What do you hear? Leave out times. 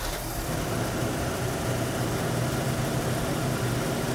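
Chevrolet 327 small-block V8 on a freshly installed Edelbrock carburetor, starting on its first startup after the install.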